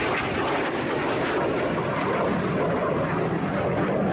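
BAe Hawk 127 jet trainer's Rolls-Royce Adour turbofan, a loud steady rushing jet noise that sinks lower in pitch as the jet flies away.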